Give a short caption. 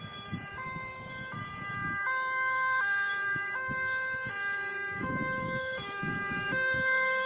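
Several fire trucks' two-tone sirens sounding together out of step, growing louder as the convoy approaches, with diesel truck engines rumbling underneath.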